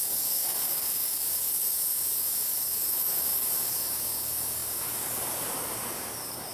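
Compressed oxygen venting through the purge valve of an oxygen cylinder's transfill regulator: a loud high hiss that starts suddenly and slowly fades. It is the residual pressure between the cylinder and its valve being bled off before the hoses are disconnected.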